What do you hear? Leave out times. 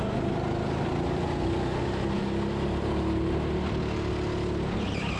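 Onboard sound of a go-kart lapping a track: its motor runs steadily.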